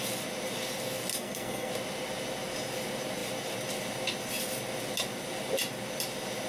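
Kitchen knife blade scraping the very small scales off a gurnard on a wooden cutting board: a few short, sharp scratches and clicks, spread irregularly over a steady background hiss.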